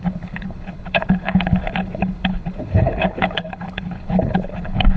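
Underwater sound picked up by a GoPro in its waterproof housing while snorkelling: muffled water movement with many scattered clicks and knocks, a sharp knock near the end.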